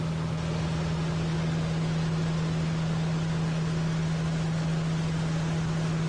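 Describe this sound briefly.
Van's RV-8's piston engine and propeller droning steadily in flight.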